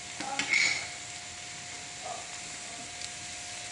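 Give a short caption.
Sliced onions sizzling in oil in a metal kadai, with a wooden spatula stirring and scraping against the pan.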